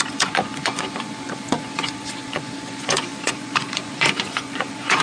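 Handling noise: irregular light clicks and knocks of hands and a hand-held camera brushing against the plastic Apple IIe case and the boards inside it, with one sharper knock a little past four and a half seconds in, over a faint steady hum.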